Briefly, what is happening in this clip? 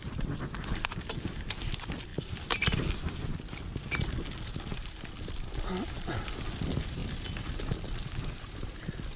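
Mountain bike riding down a rough dirt trail: tyres crunching over dirt and stones and the bike clattering over bumps, with wind rumbling on the microphone.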